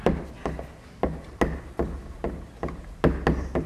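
Chalk tapping and scraping on a blackboard as words are written: a run of sharp, irregular clicks, about two to three a second.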